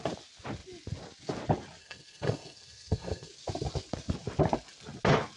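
A cardboard food box being handled and crumpled: a quick run of rustles, taps and knocks, with one sharp knock about five seconds in. Faint frying sizzle from the pan runs underneath.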